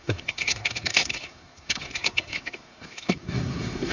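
Light clicks and scrapes of a screwdriver tightening a wire into the screw terminal of a solar charge controller, followed by a single knock a little after three seconds as the screwdriver is set down on a wooden counter.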